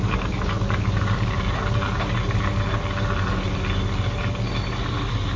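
Hydraulic fluid draining from an inverted plastic gallon jug through a coffee-filter funnel: faint, with small irregular ticks, the jug's plastic compressing under the vacuum inside it.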